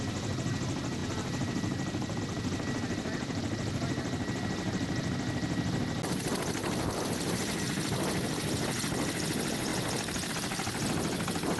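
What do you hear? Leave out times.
Ka-27PS helicopter running on the ground: its twin turboshaft engines whine steadily and its coaxial rotors beat.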